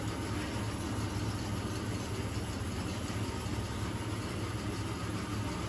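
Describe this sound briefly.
Bulgur-milling machinery running steadily: a low motor hum under an even rushing of grain flowing through the hopper, sieve and chute.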